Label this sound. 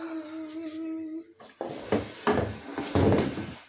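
handling noise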